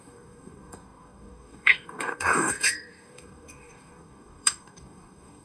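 Ceramic teaware clinking as the teapot, its lid and the nested cups are handled: a sharp clink about one and a half seconds in, then a short cluster of clinks and scrapes with a brief ring, and one light tap near four and a half seconds in.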